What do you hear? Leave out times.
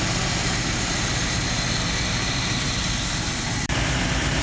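Fire truck's diesel engine running steadily with a low hum and a faint high whine.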